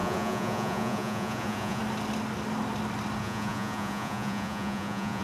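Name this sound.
steam locomotive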